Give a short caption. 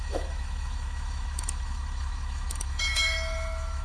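Truck engine idling with a steady low rumble.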